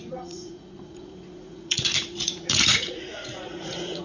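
Handling noise close to the microphone: two short bursts of scraping and clatter, about two and three seconds in, as the recording device is jostled and the toy cars are swapped in hand.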